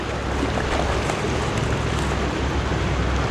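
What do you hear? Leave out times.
Steady rushing of a shallow, fast river running over rocks and riffles, with a low rumble underneath.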